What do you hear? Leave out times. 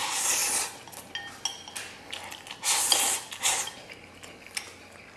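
Someone eating braised noodles: repeated slurps of noodles, wet chewing, and chopsticks clicking against a porcelain bowl.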